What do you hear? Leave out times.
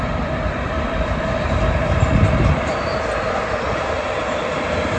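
Railway locomotive rolling slowly through station trackwork, with a steady rumble.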